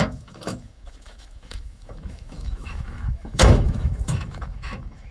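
A few light knocks, then one heavy thump a little past halfway through, the loudest sound, followed by a couple of lighter knocks.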